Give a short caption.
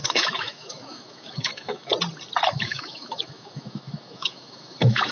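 Water splashing and sloshing in irregular bursts.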